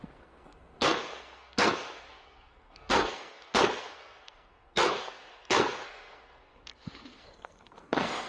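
Six shots from a Chiappa Rhino revolver, fired in three quick pairs about three quarters of a second apart, each shot ringing off briefly. Near the end comes a duller bang.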